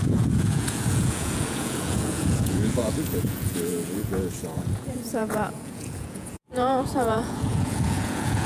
Soundscapes > Urban
car passing by